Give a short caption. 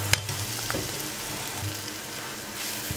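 Diced onion frying in a nonstick wok, sizzling softly while a cooking spoon stirs and scrapes it, with frequent clicks and taps of the spoon against the pan.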